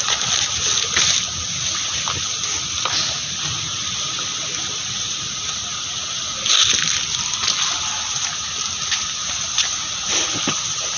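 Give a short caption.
Shallow river flowing steadily past a muddy bank.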